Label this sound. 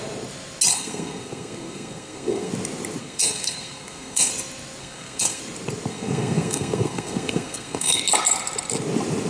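clicks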